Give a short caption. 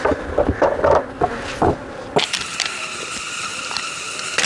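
Wooden beehive frames knocking and clacking against each other and the box as they are handled.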